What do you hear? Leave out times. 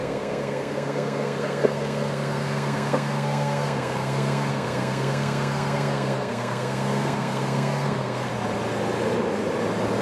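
Four-wheel-drive off-road vehicles' engines labouring at low speed on a muddy forest track.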